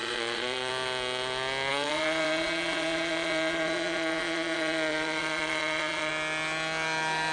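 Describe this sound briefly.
Radio-controlled model aeroplane's small engine buzzing overhead.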